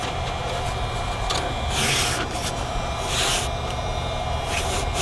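Hands rubbing and pressing a step tread cover down onto a metal RV step, a few soft brushing swishes over a low steady background.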